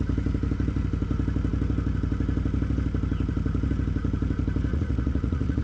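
Can-Am Outlander 850 ATV's Rotax V-twin engine idling steadily.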